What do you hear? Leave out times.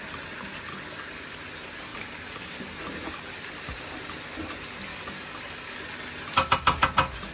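Chicken, onions, garlic and ginger frying in a wok, a steady sizzle.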